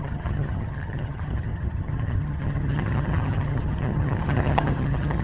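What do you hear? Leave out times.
Mountain bike descending a dirt and leaf-litter forest trail: a steady rumble of tyres over the ground with wind buffeting the camera's microphone, and a few sharp knocks and rattles from the bike.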